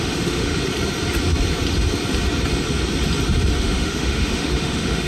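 Steady low rumble and hiss of background noise inside a car's cabin.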